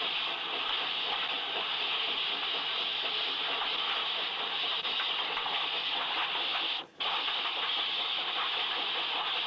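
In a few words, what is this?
hiss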